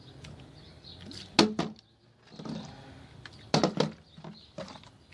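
Plastic bottle partly filled with water landing hard on a wooden deck in bottle flips: a thud with a quick second knock about one and a half seconds in, another double knock near four seconds as it lands and tips over, and a lighter knock near five seconds.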